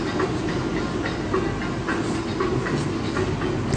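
Steady background hubbub of a busy appliance showroom, with faint scattered ticks and one sharp click near the end.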